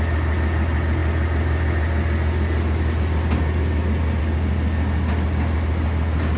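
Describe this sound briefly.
2016 Autocar garbage truck with an Amrep front-loader body idling with a steady low hum.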